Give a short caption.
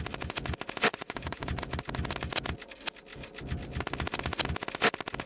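A fast, even rattle of sharp clicks, like a burst of automatic gunfire, laid over an edited title sequence.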